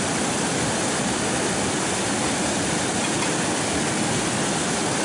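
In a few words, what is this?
stream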